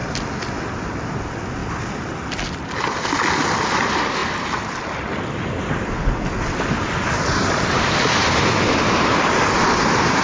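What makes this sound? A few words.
wind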